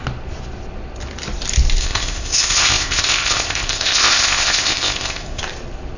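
Foil wrapper of a 2015 Spectra football card pack being torn open and crinkled by hand. It starts faintly, grows louder about a second in and fades out near the end.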